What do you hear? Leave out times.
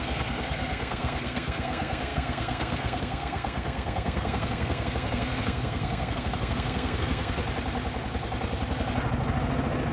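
Portable circular sawmill running steadily, its engine-driven blade ripping a weru log lengthwise.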